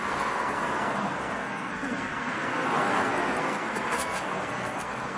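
Steady hiss of background noise, with no distinct clicks or knocks standing out.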